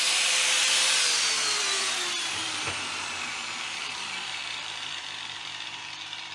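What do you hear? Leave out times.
Handheld power grinder running on a high-speed steel end mill tip, a loud steady grinding hiss over a motor tone.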